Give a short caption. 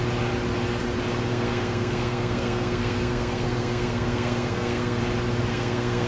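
Pottery wheel motor running with a steady hum over a soft hiss.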